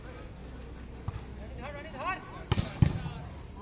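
A volleyball struck three times in a rally, short sharp slaps of hands and arms on the ball, the loudest near the end, with a player's shout between the hits.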